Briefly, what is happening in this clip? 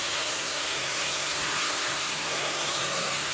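Angle grinder fitted with a wire wheel spinning up and running at speed.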